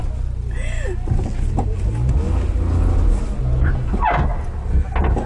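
Suzuki Jimny engine running and revving in deep mud, the rumble rising in pitch and falling back. Two brief louder sharp sounds come near the end.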